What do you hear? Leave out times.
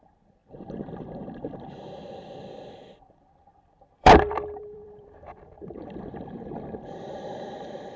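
Underwater audio through a camera housing.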